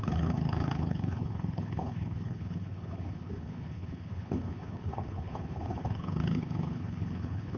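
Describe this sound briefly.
Vehicle engines running nearby in a race-track pit area, with a steady low engine note throughout.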